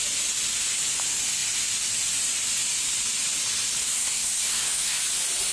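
Steady, even hiss of background noise, with a short low bump near the end.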